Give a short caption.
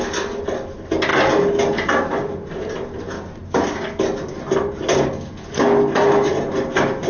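Brass water-valve assembly of a gas water heater being handled and fitted back into place: irregular metallic clicks, knocks and scraping, some with a short ring.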